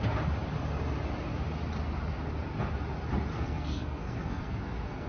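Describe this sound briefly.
City transit buses running past, with a steady low engine rumble throughout.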